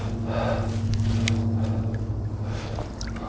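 Water sloshing and gurgling as a landing net is lowered into the river to release a small pike, with a low steady hum underneath and a single click about halfway through.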